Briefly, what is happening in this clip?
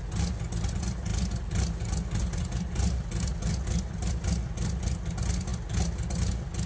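Brantly B2 helicopter's piston engine running steadily on the ground with a rapid, even beat, warming up on its first run in years after its fuel lines were cleaned and filters replaced.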